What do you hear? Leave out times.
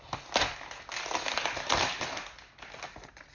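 Thin protective wrap being peeled and pulled off a new iPad, crinkling and rustling in uneven bursts with sharp crackles.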